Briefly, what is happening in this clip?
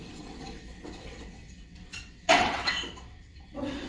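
Dishes and utensils clattering.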